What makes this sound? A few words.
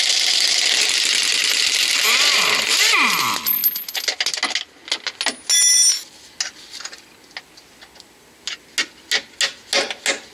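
impact wrench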